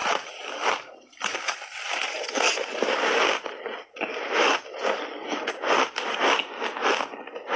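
Close-miked crunching and chewing of refrozen ice chunks: big bites of grainy ice crushed between the teeth in rapid, irregular crunches.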